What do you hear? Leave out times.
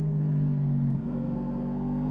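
Yamaha MT-10's crossplane inline-four engine under way, its pitch climbing on the throttle and sinking as it rolls off.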